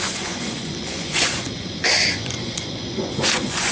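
A few short clicks and rustles of hands handling a two-part epoxy tube and its plastic packaging, the loudest about two seconds in.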